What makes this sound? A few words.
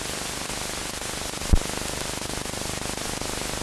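film hiss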